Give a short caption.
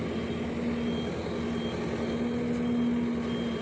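JCB backhoe loader's diesel engine running as the machine is driven on a flatbed truck's ramp.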